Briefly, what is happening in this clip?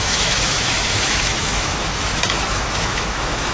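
A worker moving about in snow beside a bird feeding table, clearing fallen branch debris.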